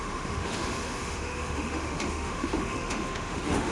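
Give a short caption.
Autocar ACX garbage truck's engine running and revving up.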